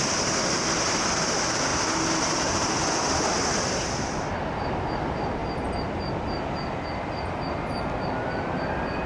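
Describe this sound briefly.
Boeing 777 jet engines.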